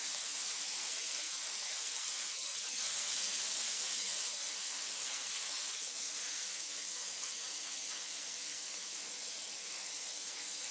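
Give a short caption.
Airbrush spraying gloss black paint.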